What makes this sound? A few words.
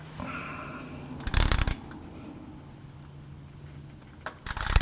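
ratchet wrench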